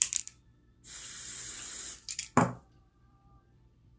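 Spray foundation can sprayed onto a kabuki brush: a steady high hiss lasting about a second, between a few clicks from handling the can. About two and a half seconds in there is a louder knock.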